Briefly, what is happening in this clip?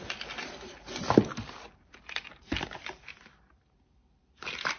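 Cardboard and paperboard packaging being handled.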